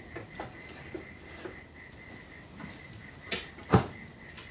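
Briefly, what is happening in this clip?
Light metallic clinks and knocks of a wire cooking rack being slid into a wood-fired smoker oven.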